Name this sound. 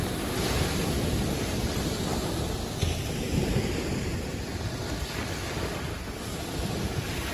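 ocean waves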